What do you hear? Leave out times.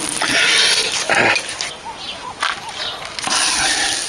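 Bamboo-skewered sausages being laid on the metal grate of a charcoal grill, with a few short knocks.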